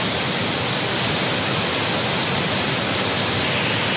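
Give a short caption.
Waterfall in spate, swollen with surplus water released from upstream dams.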